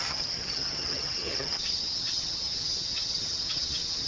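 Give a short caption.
Crickets chirping in a steady, high-pitched evening chorus, with a few faint rustles along the way.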